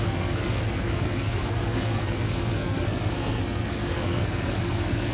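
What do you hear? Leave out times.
Steady low machinery drone of a warship under way, a constant hum with rushing wind and sea noise over it, with no change in level.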